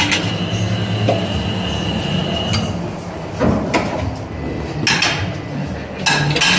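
Plates and cutlery clinking at a breakfast buffet: a few separate sharp clinks with short ringing, the loudest about five and six and a half seconds in, over a low steady hum.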